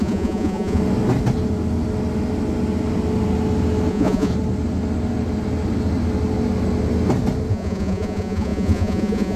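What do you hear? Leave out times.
Diesel engine of a truck-mounted concrete boom pump running steadily under load.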